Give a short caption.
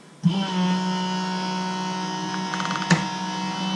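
Small scattered clicks and knocks of a screwdriver and trim parts being handled at the roof flap.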